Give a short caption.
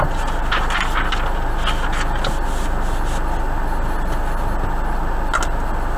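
Steady interior noise of a car sitting stopped with its engine idling, heard through a dashcam's microphone: an even low hum and rumble.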